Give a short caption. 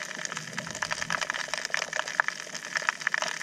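Underwater crackle of a coral reef: a dense, steady stream of tiny clicks, typical of snapping shrimp.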